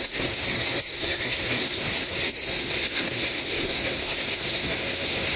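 Tractor-driven corn thresher running steadily: a constant mechanical noise over the low, even drone of the tractor engine, with an occasional knock.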